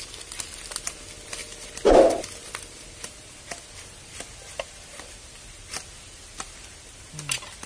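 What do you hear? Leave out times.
A machete striking a charred bamboo cooking tube to split it open.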